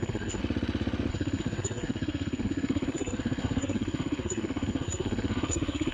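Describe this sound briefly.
A Husqvarna FX350 dirt bike's four-stroke single-cylinder engine running.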